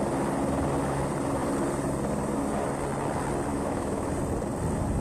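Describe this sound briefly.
Helicopter hovering low over water to fill a slung bucket: a loud, steady rotor beat with a constant high whine.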